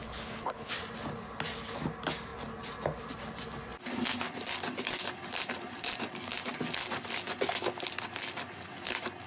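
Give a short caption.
Hands pressing, squishing and kneading slime, giving a dense run of irregular crackling and popping clicks.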